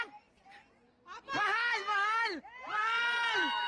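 Spectators' high-pitched cheering shouts at a basketball game: after a brief near-quiet lull, two long drawn-out shouts about one and a half seconds in, each rising and falling in pitch.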